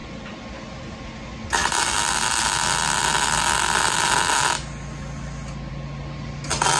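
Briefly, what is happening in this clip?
MIG welder crackling steadily as plug welds fill drilled holes in overlapping sheet-metal body panels.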